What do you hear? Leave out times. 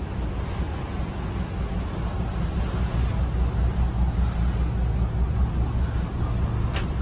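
Steady rush of wind and sea aboard a ferry under way on the open sea, over a low drone.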